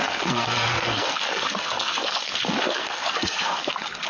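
A hooked trout thrashing and splashing at the water's surface as it is drawn into a landing net, the splashes easing off toward the end.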